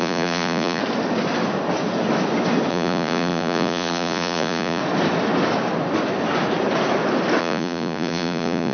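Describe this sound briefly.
CSX freight train rolling past.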